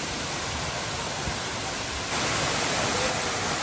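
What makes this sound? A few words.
waterfall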